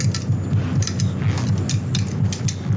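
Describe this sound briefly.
Ratcheting ring spanner clicking as the bolts on a go-kart rear axle bearing housing are done up, in short runs of rapid clicks with brief pauses between strokes.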